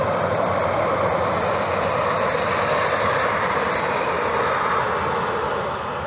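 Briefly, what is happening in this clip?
Calgary CTrain light-rail trains passing along the track.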